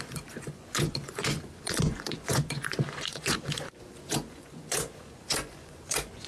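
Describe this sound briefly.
Hands pressing, kneading and squeezing slime, giving a fast run of sharp pops and crackles as air pockets in the slime burst.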